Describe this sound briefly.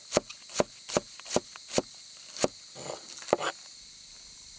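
Cleaver chopping green onions on a wooden cutting board.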